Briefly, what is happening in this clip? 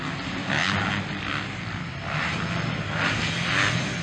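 Motocross dirt bikes racing on a dirt track: engines revving hard, the pitch rising and falling over and over as riders open and close the throttle through the corners, with several bikes heard at once.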